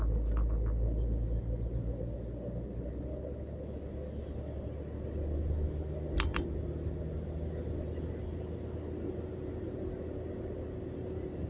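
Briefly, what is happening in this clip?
Steady low rumble of a car driving, heard from inside the cabin: engine and tyre noise on the road.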